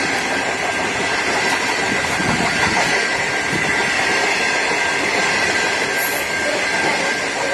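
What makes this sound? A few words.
passenger train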